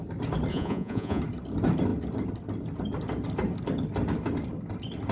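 A horse float's jockey wheel being wound up by its crank handle, the screw mechanism turning with a steady run of mechanical clicking.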